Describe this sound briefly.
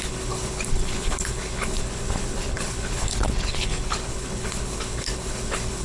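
A person biting into and chewing a cheeseburger close to the microphone: wet mouth clicks and smacks.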